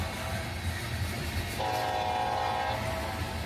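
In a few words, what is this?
train horn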